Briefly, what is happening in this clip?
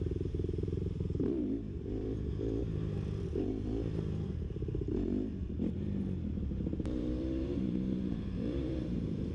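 Dirt bike engine heard close up from a camera mounted on the bike, revving up and falling back again and again as the rider accelerates and shifts while riding.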